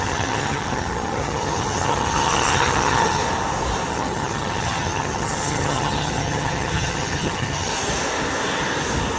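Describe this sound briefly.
Embraer E175 jet airliner's engines running at idle during pushback: a steady whine over a rushing hiss.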